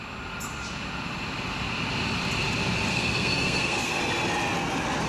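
A pair of diesel locomotives heading a passenger train approaches and runs past. The engine and wheel rumble grows louder over the first three seconds, with a high whine that drops slightly in pitch as they go by.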